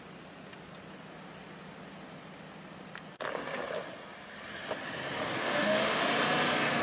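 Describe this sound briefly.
Toyota LandCruiser 79 Series turbo-diesel V8 idling steadily while bogged in soft sand.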